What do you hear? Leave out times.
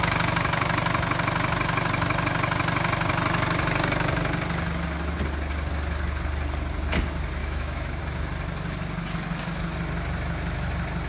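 Nissan YD22DDT 2.2-litre four-cylinder turbodiesel idling steadily.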